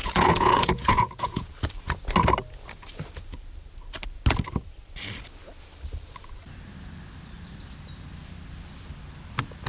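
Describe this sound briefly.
A crappie being landed into a small fishing boat: scattered bumps and clicks of handling.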